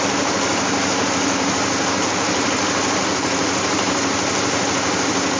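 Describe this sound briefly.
Areca-nut peeling machine running, belt-driven by an 8 hp diesel engine: a steady engine drone under the rattle of dried nuts passing through the peeler.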